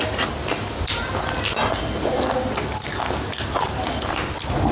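Close-up eating sounds of people chewing mouthfuls of chicken curry and rice: irregular wet smacks and clicks of the mouth.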